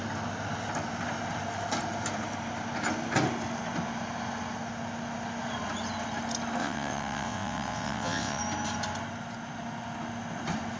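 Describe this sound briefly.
Hitachi crawler excavator's diesel engine running steadily while it works, with a fixed hum and occasional short knocks.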